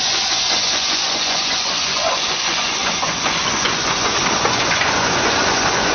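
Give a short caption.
1925 Côtes-du-Nord steam locomotive hissing steadily as it approaches and passes.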